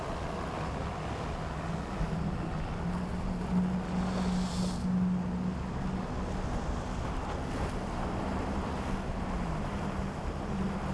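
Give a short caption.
Boat engines running as boats pass, heard over steady wind on the microphone and surf.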